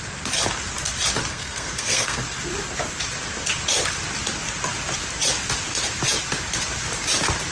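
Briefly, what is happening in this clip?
Knife scraping and chipping the peel off a root.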